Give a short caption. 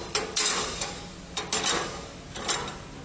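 Flat steel plates clinking and scraping against the steel slats of a welding table as gloved hands lay them side by side for a butt joint. About a dozen sharp metallic knocks and scrapes come at uneven intervals.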